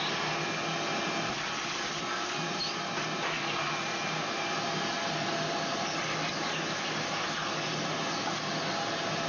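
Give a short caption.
Shop vacuum running steadily as its hose sucks machining chips off the aluminium knucklehead engine case, with a few faint clicks.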